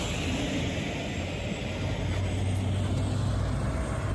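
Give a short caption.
Diesel semi truck pulling a flatbed trailer as it drives past.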